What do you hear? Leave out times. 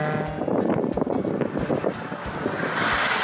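Turbocharged rally cars, among them a Mitsubishi Lancer Evolution, accelerating hard past at speed one after another.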